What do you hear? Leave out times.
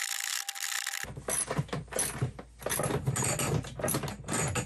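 Metal clinks, taps and rattling of a bolt and hand tools being worked at a linear actuator's mounting block.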